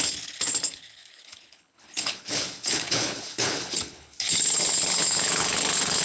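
Handheld electric demolition hammer with a chisel bit breaking concrete. It runs in short bursts with brief pauses at first, then runs continuously from about two-thirds of the way in.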